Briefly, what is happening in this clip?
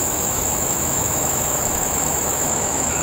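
Insects giving a steady, high-pitched trill.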